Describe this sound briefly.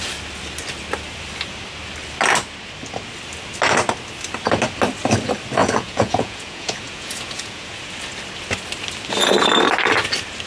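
Stones knocking and clacking against one another as flat rocks are set and shifted by hand into a stacked-stone wall: scattered sharp knocks.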